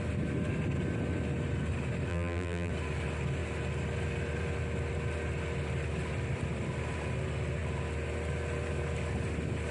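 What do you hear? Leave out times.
The engine of a small wooden-style river long boat running steadily under way.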